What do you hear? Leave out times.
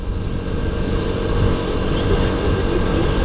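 Motorcycle engine running at a steady cruising speed, its pitch holding level, with wind rumbling over the microphone.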